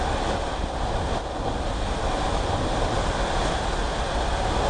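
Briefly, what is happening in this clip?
Steady road noise of a car driving: low tyre rumble and wind noise with a faint engine hum.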